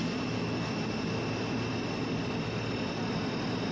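Butyl rubber extrusion line running: a steady machine hum with a constant high-pitched whine over it.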